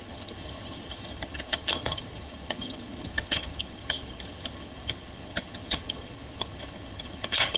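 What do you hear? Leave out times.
A handful of sharp, irregularly spaced clicks and taps as a handmade steel knife blade and a wooden handle piece are handled together.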